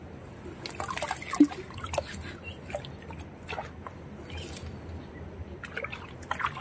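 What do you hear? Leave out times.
Hands sloshing and splashing in a shallow pool of muddy water while groping through the mud, in two spells of splashing.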